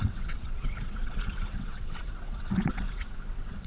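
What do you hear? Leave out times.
Kayaks being paddled through choppy water: paddle blades dipping and splashing and water lapping against the hull, with a scatter of short knocks.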